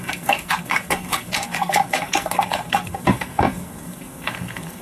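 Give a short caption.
A whisk beating eggs in a plastic measuring cup.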